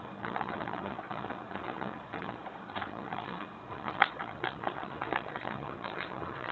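Small plastic seasoning sachet crinkling and crackling between the fingers as it is squeezed and opened, in quick irregular clusters, with one sharper crack about four seconds in.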